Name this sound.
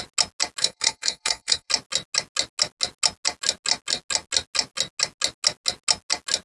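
ticking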